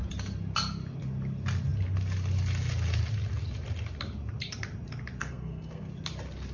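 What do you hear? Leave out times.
Baby macaque biting and chewing crisp fruit slices: irregular small crunches and clicks over a low steady hum.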